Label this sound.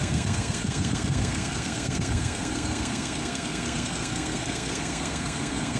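car engine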